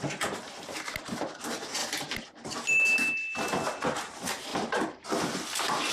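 Cardboard box being pulled open by gloved hands: flaps scraping and rustling, with two sharp clicks and a brief high squeak near the middle.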